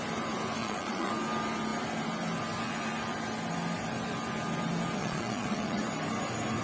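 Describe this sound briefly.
Electric hair clippers running with a steady buzzing hum as they cut close around the ear.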